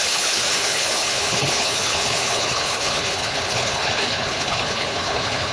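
Steady hiss of steam and simmering from a pot of cooked black beans while their cooking liquid is ladled into the rice, with one light clink of the ladle about a second in.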